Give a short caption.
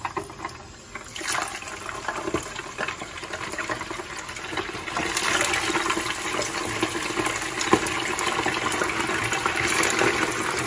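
Tamban (small sardines) deep-frying in a pan of hot oil.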